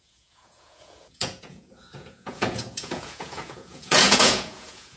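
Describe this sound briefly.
Handling noises of hand work on parts.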